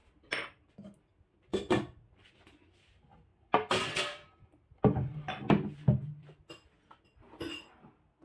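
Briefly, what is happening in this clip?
Ceramic saucer and bowl clinking and being set down on a kitchen counter, with a wooden chopping board knocked into place: a run of separate clatters and knocks.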